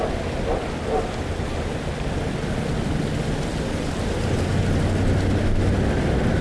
Horsemens Campground, Lost Bridge West State Recreation Area, Andrews, IN, USA - Under a cottonwood tree, Horsemens Campground, Lost Bridge West State Recreation Area, Andrews, IN 46702, USA
Wind blowing through a cottonwood tree, Horsemen's Campground, Lost Bridge West State Recreation Area, Andrews, IN 46702, USA